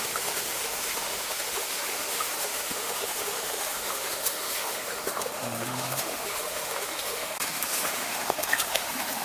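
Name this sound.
trickling water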